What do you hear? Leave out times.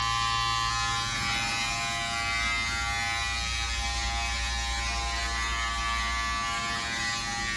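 Electric hair clippers running steadily while trimming hair around the ears, a constant motor hum of many tones.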